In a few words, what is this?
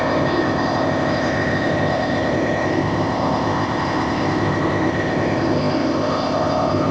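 helicopter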